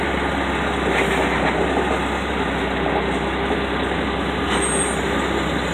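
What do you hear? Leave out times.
Heavy machinery engines running steadily at a debris-grinding site: a dense, even engine noise with a faint steady hum, with no change in level.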